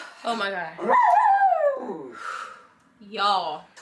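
A dog whining: a high cry that rises and then falls over about two seconds. A short breathy exhale and a brief low vocal sound follow near the end.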